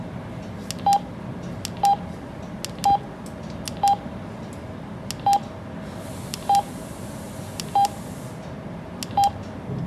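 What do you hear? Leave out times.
Alinco DJ-MD5 handheld DMR radio's keypad beeps as its buttons are pressed.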